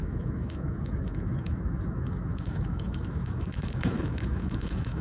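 Wood campfire crackling: a few sparse pops at first, growing more frequent over the last couple of seconds, over a low steady rumble.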